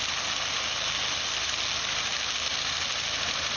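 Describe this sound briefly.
Car engine held at high revs in a steady, unbroken burnout, its drive tyres spinning against the pavement.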